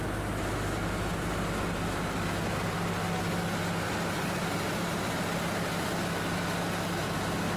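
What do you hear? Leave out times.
Deutz-Fahr C6205 combine harvester's diesel engine idling steadily, a low even hum under a wide hiss.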